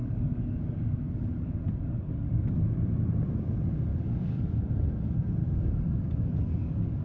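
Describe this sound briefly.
Steady low rumble of road and engine noise heard from inside a moving car.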